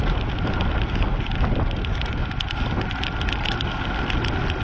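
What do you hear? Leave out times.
Wind buffeting the microphone of a camera on a moving bicycle, a steady low rumble, with the tyres rolling on asphalt and scattered light ticks and rattles from the bike.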